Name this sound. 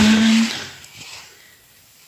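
cloth rustling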